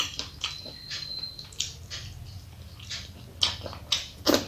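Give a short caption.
Close-up mouth sounds of eating by hand: soft chewing of rice and fish curry, with irregular wet smacks and clicks of the lips and fingers.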